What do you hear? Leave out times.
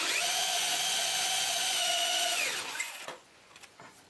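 DeWalt cordless drill boring dowel holes into wood through the steel bushing of a dowelling jig.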